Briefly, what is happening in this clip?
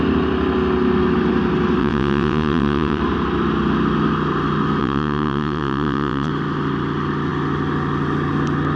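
Airboat's 383 big-block V8 and propeller running steadily at speed, a continuous engine drone.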